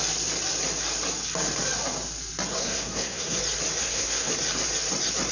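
Spoon stirring and scraping a spice masala of chilli powder, ginger-garlic paste and ground spices as it fries in oil in a karahi, with steady sizzling. The sizzle drops briefly a little before halfway, then carries on.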